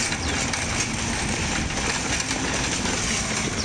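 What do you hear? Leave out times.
Metal shopping cart rolling fast over asphalt.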